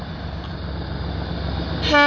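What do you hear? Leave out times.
Two Class 37 diesel locomotives with test coaches between them passing at speed.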